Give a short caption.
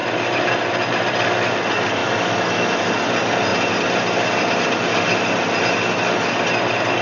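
Manual metal lathe running, its spindle turning a steel pipe while the tool cuts a bevel on the pipe end.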